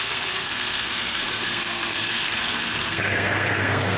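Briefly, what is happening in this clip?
Pork ribs, onions, carrots and potatoes sizzling on a hot flat griddle: a steady frying hiss.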